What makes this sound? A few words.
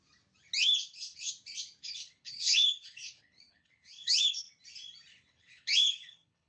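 cockatiel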